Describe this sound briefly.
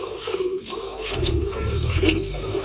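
Hand milking of a cow: milk squirting from the teats into a steel pail, a rhythmic spray with each squeeze.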